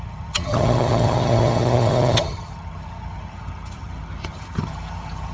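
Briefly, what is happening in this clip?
Electric transfer pump motor humming steadily without moving water: the pump has not primed, which the owners put down to an ice plug in the line.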